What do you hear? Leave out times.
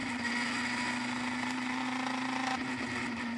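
Cockpit sound of a BMW E30 M3 Group A touring car at racing speed. Its four-cylinder engine runs hard, the note climbing through each gear and dropping back at the shifts and under braking, over a steady rushing noise.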